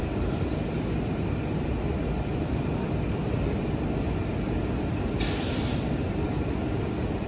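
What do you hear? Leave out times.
A steady, loud low rumble of machinery running.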